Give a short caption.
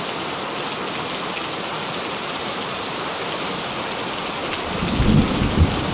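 Steady rain falling.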